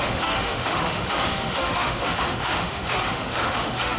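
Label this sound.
sawmill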